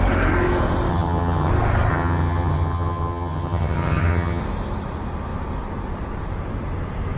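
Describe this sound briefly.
Road traffic: steady noise of passing vehicles.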